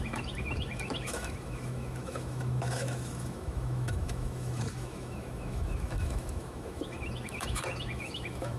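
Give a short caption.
Honeybees buzzing over an open hive, a steady low hum throughout.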